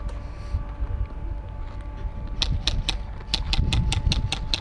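Rapid airsoft gun fire: a quick run of about a dozen sharp cracks at four to five a second, starting about two seconds in, over a low wind rumble on the microphone.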